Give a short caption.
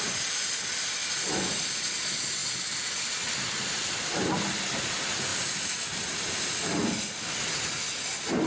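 LMS Class 5 4-6-0 steam locomotive starting away with its cylinder drain cocks open: a loud, steady hiss of steam.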